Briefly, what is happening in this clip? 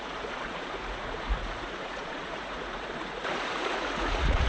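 Shallow rocky stream rushing over stones: a steady noise of flowing water.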